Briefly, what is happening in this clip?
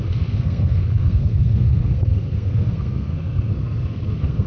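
A boat's engine running, a steady low rumble.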